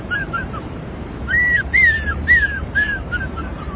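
A man whistling an imitation of a bird call: a run of short arched notes that fall in pitch and quicken, given twice.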